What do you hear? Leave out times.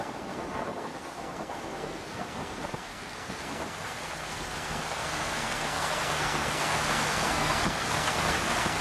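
Land Cruiser wading through deep floodwater.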